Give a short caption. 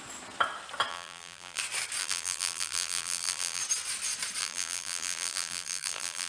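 Escarole leaves and garlic sizzling in olive oil in a skillet, wilting in the heat, with stirring and the clicks of utensils against the pan.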